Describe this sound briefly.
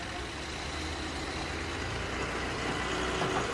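Heavy truck's diesel engine idling with a steady low rumble.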